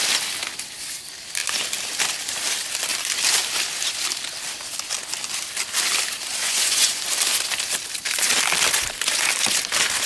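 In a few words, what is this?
rustling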